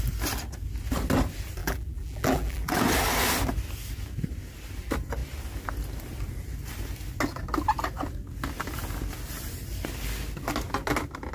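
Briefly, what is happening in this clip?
Packaged diecast toy cars being handled on store shelves.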